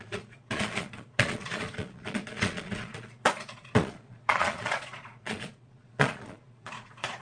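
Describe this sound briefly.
Portable gas stove and its plastic carry case being handled.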